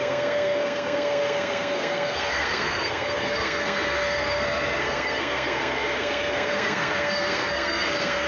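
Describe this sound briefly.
Bissell ProHeat 2X Revolution upright carpet cleaner running as it is pushed back and forth over shag carpet. The motor holds a steady whine over the rushing noise of suction through the wet pile, swelling slightly with each stroke.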